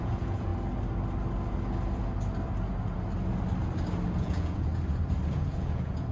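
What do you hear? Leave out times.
Hino Rainbow II medium-size bus with automatic transmission on the move, heard from the front of its cabin: a steady engine drone and road rumble, its tone drifting slowly with speed.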